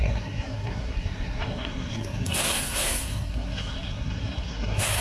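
Plastic trigger spray bottle squirting water onto hot charcoal under a grill: two short hissing sprays, about two and a half seconds apart.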